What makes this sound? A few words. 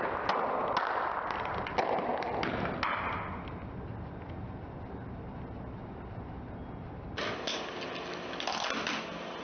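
tyre crushing packets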